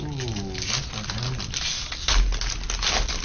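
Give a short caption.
A stack of stiff baseball cards is being handled and shuffled by hand.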